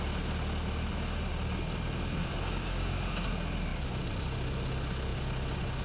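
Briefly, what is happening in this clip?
Steady, loud vehicle noise, mostly deep, with no speech.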